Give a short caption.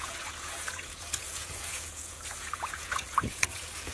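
Water splashing and trickling as raw tuna pieces are washed by hand in a metal tray, the water spilling over the rim. Occasional sharp knocks and clinks.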